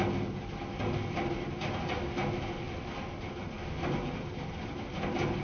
rain on the window + thunder
Rain and thunder outside, sound on the window glass. A little thunder on the background. Recorded on a cheap fifine microphone.